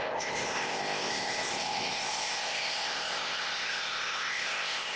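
A power tool working metal: a loud, steady, hissing noise that turns brighter and harsher about half a second in.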